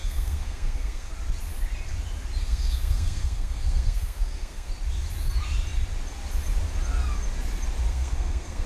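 A steady low outdoor rumble, with faint, scattered high chirps and calls over it.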